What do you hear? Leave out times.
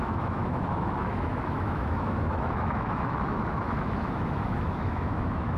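Busy city street traffic.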